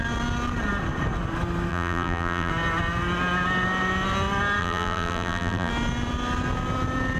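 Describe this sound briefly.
1995 Ital Sistem SL21 100cc two-stroke kart engine at high revs on track.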